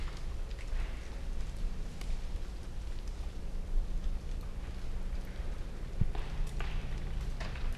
dale, Piramida, Slovenia - falling forest